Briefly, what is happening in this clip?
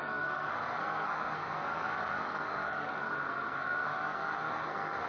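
Paramotor engine and propeller droning steadily in flight.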